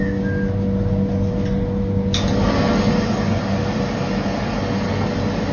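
Steady low hum of a small room, like ventilation or air conditioning, with a faint constant higher tone over it. About two seconds in, the background shifts abruptly to a slightly fuller hiss.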